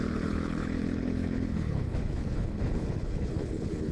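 Motorcycle engines running while riding in a group, heard from a microphone inside a rider's helmet. A steady engine note for about two seconds, then a rougher, noisier sound.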